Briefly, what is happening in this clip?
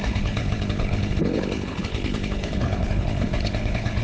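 Gas chainsaw running steadily at high revs, with a few sharp knocks along the way.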